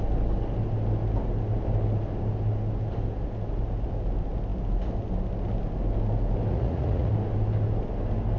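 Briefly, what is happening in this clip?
Steady low hum and rumble inside a cable car cabin riding along its ropes.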